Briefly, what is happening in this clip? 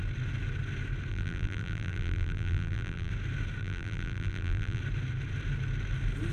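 Steady road and wind noise of a car driving at highway speed, a low rumble with a faint steady hum above it.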